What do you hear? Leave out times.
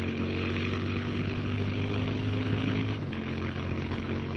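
Moto Guzzi V7's air-cooled transverse V-twin pulling hard through the gears, heard onboard over wind rush.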